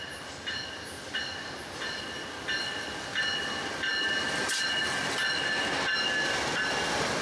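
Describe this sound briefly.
An Amtrak passenger train approaching and passing close by at speed. As it nears there are steady high ringing tones and a run of sharp clicks that grow louder.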